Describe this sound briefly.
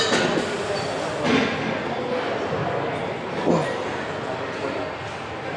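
Busy gym ambience.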